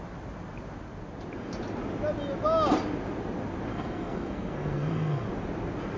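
A person's voice in short high calls about two and a half seconds in, then a brief low voiced sound around five seconds, over a steady background hiss.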